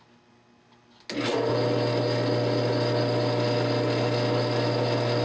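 Drill press switched on about a second in, its motor then running with a steady hum.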